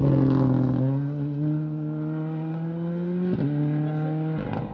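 Rally car engine pulling hard as the car drives away. Its pitch climbs steadily, drops sharply once at an upshift about three and a half seconds in, then holds steady.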